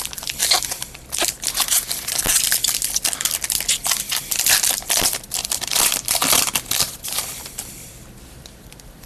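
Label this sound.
card pack wrapper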